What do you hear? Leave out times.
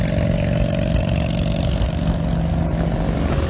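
Steady highway road and wind noise from a moving car.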